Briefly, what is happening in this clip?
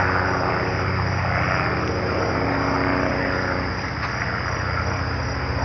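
Helicopter flying overhead.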